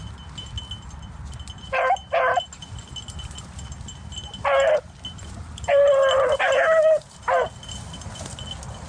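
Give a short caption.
Young beagles giving tongue on a rabbit trail.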